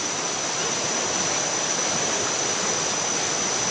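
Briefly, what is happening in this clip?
A muddy, swollen river rushing steadily, an even wash of water noise, with a steady high-pitched whine running over it.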